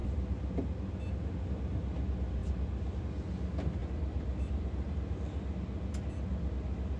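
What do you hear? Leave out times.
Steady low hum of a stationary Urbanway 18 natural-gas articulated bus running at idle, heard inside the driver's cab, with a few faint clicks.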